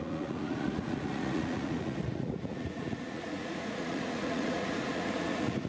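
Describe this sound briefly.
Vintage Air sure-fit A/C kit's blower fan switched on and blowing air out through the dash louvers, a steady loud rush of air.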